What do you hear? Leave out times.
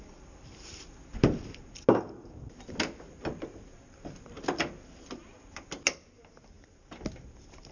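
Steel dropside boards and latches on a flatbed truck bed being worked by hand: a series of metal clanks and knocks.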